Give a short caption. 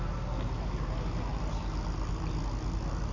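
Steady outdoor background noise with a constant low hum and faint voices.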